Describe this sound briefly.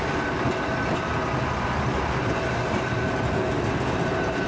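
Open-top double-deck bus running, heard from its open top deck, with traffic noise around.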